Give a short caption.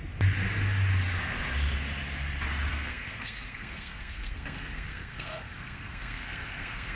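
Meat sizzling on a flat-top steel griddle.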